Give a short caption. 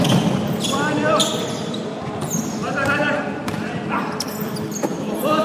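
A basketball bouncing on an indoor court during play, with repeated sharp knocks of the ball and footfalls and players' voices calling out, all echoing in a large sports hall.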